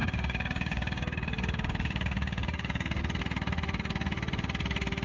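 Two-cylinder John Deere tractor engine idling steadily with an even, rapid beat.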